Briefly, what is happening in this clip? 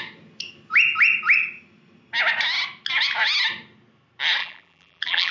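Indian ringneck parakeet chattering in a string of short, raspy calls.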